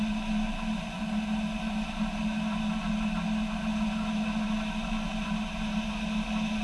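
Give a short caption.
Motorboat engine running steadily at towing speed: a constant drone with a strong low hum, over a rush of water.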